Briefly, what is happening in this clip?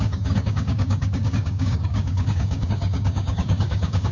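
Custom Chevrolet C10 pickup's engine running steadily near idle, a loud, even low exhaust note with a rapid pulse.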